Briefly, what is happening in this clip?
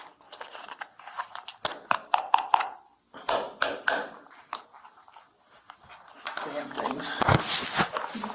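Crinkling and rustling of plastic and paper packaging being opened and handled close up: a gunshot-residue swab kit being unwrapped. It comes in bursts of crackles with short pauses.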